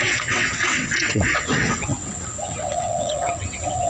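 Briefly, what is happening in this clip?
Birds calling in the background.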